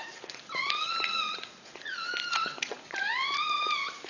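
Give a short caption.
Newborn Miniature Pinscher puppy crying.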